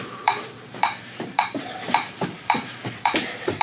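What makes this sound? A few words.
metronome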